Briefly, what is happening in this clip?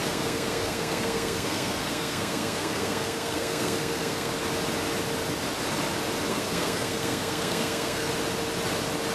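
Loud, steady industrial noise of a foundry hall during a ladle move by overhead crane: a constant hiss-like roar with a steady humming tone running under it.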